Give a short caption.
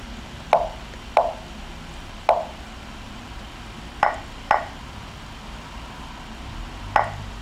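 Lichess board move sounds from the chess site: about a dozen short, clicky plops in quick succession, one for each move played by either side in a fast bullet game.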